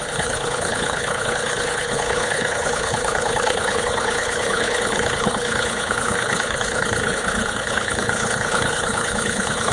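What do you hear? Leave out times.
2005 John Deere 3203 compact tractor's three-cylinder diesel engine idling steadily, heard close up with the hood open.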